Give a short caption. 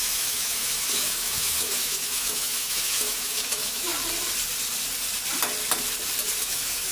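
Chopped tomatoes and onions sizzling in oil in a steel kadhai, stirred and scraped with a metal slotted spatula.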